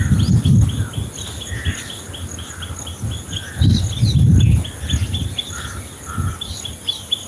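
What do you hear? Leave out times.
Outdoor evening ambience.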